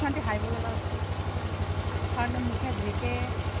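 A small engine idling with a steady, rapid low throb, with voices over it.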